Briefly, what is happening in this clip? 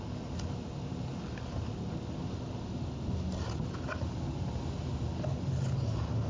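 Pages of a picture book being turned by hand, with a few light clicks and paper rustles over a steady low background hum.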